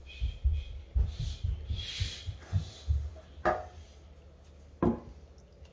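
A metal baking tray of turkey drippings being handled and lifted on a wooden counter: low bumps and rubbing, then two sharp knocks about a second and a half apart as the tray is brought over a skillet and tipped to pour the drippings in.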